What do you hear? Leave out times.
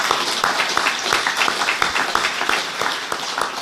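Audience applauding.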